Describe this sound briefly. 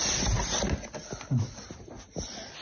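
Rustling and irregular knocks and scrapes of model train coaches and their cardboard packaging being handled right next to the microphone.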